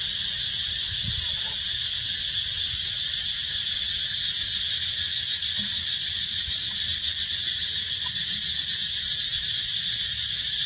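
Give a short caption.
Steady high-pitched insect chorus droning without a break, with a faint low rumble underneath.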